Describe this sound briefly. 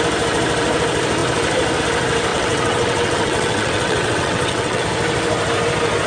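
Honda Airblade 150 scooter's single-cylinder four-stroke engine idling steadily after its spark plug has been replaced with an NGK Iridium plug.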